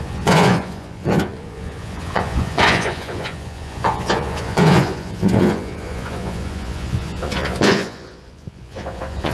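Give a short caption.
A 2006 Chevrolet Silverado 3500's 6.0-litre gas V8 running steadily, with a string of sharp clunks and thuds like doors or panels being opened and shut.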